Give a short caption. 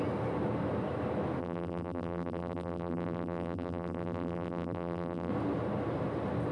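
Steady road and wind noise from a vehicle driving at highway speed, an even rumble.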